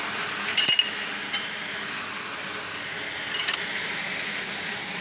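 Sharp metallic clinks from a leaf-spring U-bolt being worked in a bench vise: a quick cluster about a second in and another pair near the end, over steady background hiss.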